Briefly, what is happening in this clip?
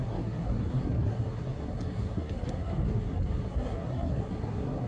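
Steady road and engine noise inside a moving car's cabin, a low rumble.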